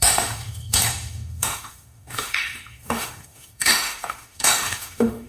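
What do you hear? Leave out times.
A metal spoon clinking and scraping against a stainless steel bowl while stirring chunks of raw chicken in a marinade.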